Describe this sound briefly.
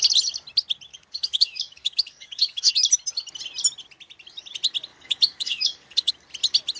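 European goldfinches twittering: a continuous run of quick, high chirps and trills, broken by a few short pauses.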